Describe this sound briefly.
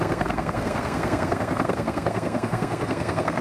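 Military helicopters flying in formation, their rotor blades beating steadily and continuously.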